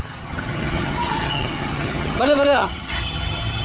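Motor vehicle noise on a street, swelling from about half a second in, with a man's voice calling out briefly past the middle and faint high steady tones near the end.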